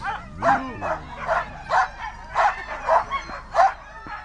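Malamute-type sled dogs play-barking and yipping in a quick series of about eight short, sharp barks, roughly two a second.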